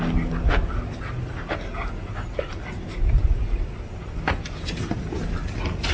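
German Shepherd dogs panting as they play, with scattered light scuffs and clicks.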